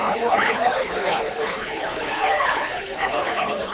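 Several teenagers' voices talking and chattering over one another at once.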